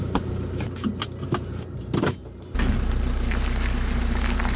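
Stock Chevrolet Colorado ZR2's 2.8-litre Duramax four-cylinder turbodiesel running on its factory exhaust. Scattered clicks and a low hum at first; a bit under three seconds in it switches to a steady, loud low drone heard close to the tailpipe.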